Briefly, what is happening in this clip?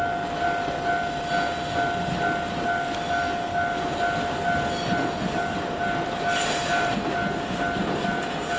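Japanese railway level-crossing alarm ringing continuously as a steady repeated ding.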